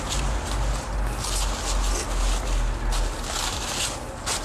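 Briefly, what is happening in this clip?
Tissue paper and newspaper wrapping crinkling and rustling as it is pulled and unwrapped by hand, in irregular crackles. A steady low hum runs underneath.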